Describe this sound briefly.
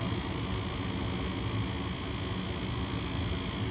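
Goodman gas furnace's worn inducer motor running with a steady whir and hum, a noise the technician puts down to an internal fault, likely bearings on their way out.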